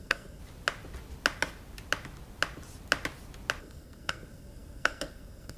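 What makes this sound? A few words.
fingernail tapping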